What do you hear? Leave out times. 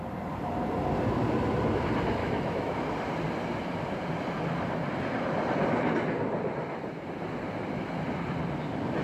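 Passenger train passing close by the platform.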